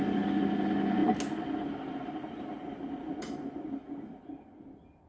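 Motor and spindle of a homemade lathe-mounted tool-and-cutter grinder running with a steady hum. A sharp click comes about a second in, after which the machine winds down over the next few seconds. A second click comes about three seconds in.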